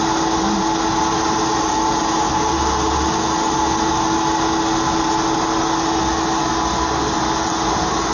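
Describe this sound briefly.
Hand-held hair dryer blowing steadily, with a constant motor hum under the rush of air.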